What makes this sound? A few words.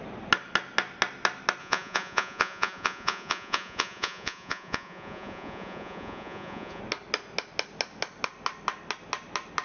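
chasing hammer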